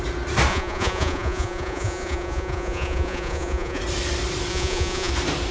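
Kawasaki-built R62A subway train running, a steady low rumble with a constant hum, with two sharp clacks about half a second in and another near the end.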